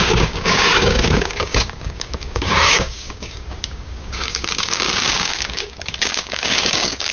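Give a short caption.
A cardboard LEGO set box being opened by hand: scattered taps and clicks.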